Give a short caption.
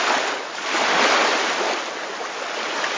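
Small waves breaking gently and washing up a sandy beach.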